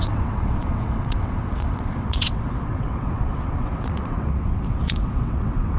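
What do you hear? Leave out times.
Steady low outdoor background rumble.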